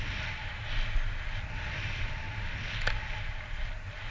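Snowboard riding through fresh powder: a swishing hiss that swells and fades with each turn, over a steady low rumble of wind on the microphone. A single short tick about three seconds in.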